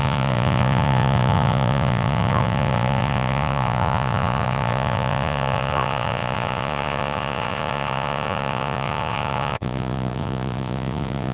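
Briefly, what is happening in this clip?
Tractor engine running steadily under load as it pulls a ripper through hard, compacted soil.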